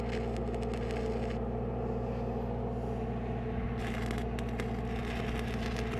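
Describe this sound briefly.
Stick-welding arc from a 1/8-inch 6010 rod crackling and sizzling in a few short bursts while tacking a plate onto a thin gate rail.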